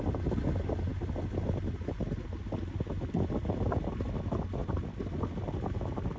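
Wind buffeting the microphone of a moving game-drive vehicle, with the vehicle's steady low engine rumble underneath.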